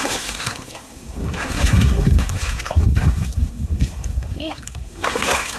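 Muddy pond water splashing and sloshing as people wade through it knee-deep, with heavy low thuds and rumbles from the water about one and a half to three and a half seconds in.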